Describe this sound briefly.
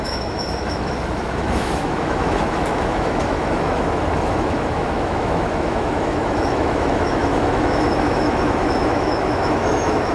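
BR Class 33 diesel locomotives.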